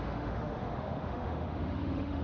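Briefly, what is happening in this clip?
Road traffic passing close by, articulated lorries among it: steady tyre and diesel engine noise that swells and fades as each heavy truck goes past.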